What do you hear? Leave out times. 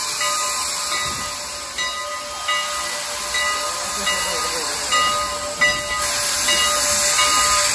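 Steam locomotive No. 89, a 2-6-0, hissing loudly as it blows steam from its open cylinder cocks while starting away.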